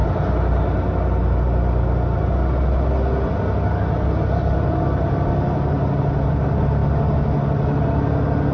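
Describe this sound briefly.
JR East KiHa 110 series diesel railcar running, heard from inside the passenger cabin: a steady drone of the diesel engine and running gear.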